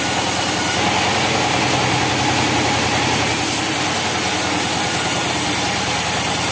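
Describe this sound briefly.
Sawmill saw machinery running steadily, a loud even mechanical drone. The sound changes a few times as boards are fed through the saw.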